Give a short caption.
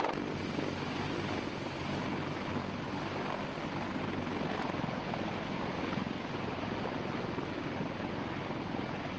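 CH-53E Super Stallion heavy-lift helicopter hovering and flying low with a howitzer slung beneath: a steady, loud din of rotor and turbine engines. Its tone and level shift a few times.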